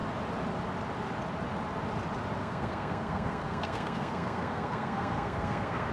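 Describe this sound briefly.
Steady city street traffic: vehicle engines and tyre noise.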